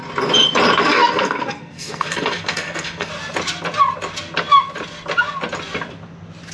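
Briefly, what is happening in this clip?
Trolley floor jack being wheeled across a concrete floor and pumped up under the rear differential to take its weight for removal, with bursts of clattering and short squeaks.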